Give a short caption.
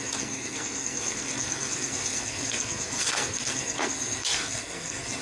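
A steady, high, rapidly pulsing trill like an insect's, with a handful of sharp clicks and knocks.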